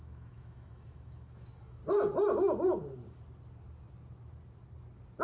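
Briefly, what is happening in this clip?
German Shepherd barking.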